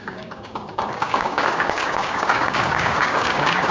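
Audience applauding: a few scattered claps at first, swelling into steady applause about a second in.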